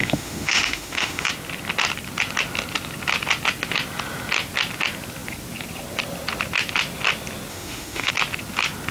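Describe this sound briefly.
A plastic 3x3 speedcube being turned fast during a timed solve: rapid clicking and clacking layer turns in bursts, with brief pauses between them.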